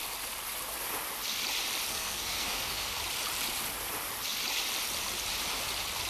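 Steady rushing background noise with no speech; the hiss brightens for stretches and a low rumble joins about two seconds in.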